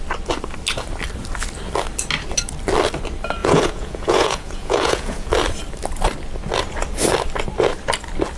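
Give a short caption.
Close-miked chewing of sauce yakisoba, stir-fried noodles with vegetables and beef: wet, crunchy mouth sounds made of many small clicks.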